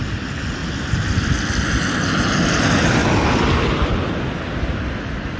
Soundscapes > Urban
auto1 copy
vehicle, car